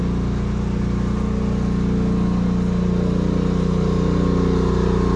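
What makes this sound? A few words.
generator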